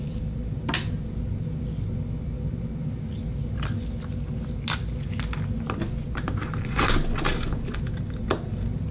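Akoya oyster shells and a steel oyster knife clicking and scraping against a wooden cutting board as the oysters are handled and pried open: a scattered handful of sharp clicks, the loudest cluster a little past the middle, over a steady low hum.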